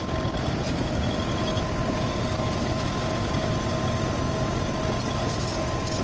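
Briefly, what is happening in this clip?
Metal lathe running at a steady speed, its chuck spinning a cast iron flange; a constant mechanical hum with a steady whine held over it.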